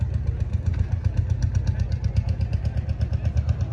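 An engine idling steadily with a fast, even pulse.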